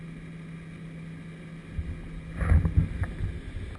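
Motorboat engine running steadily under the churning of its wake. From about two and a half seconds in, loud irregular buffeting on the microphone covers it.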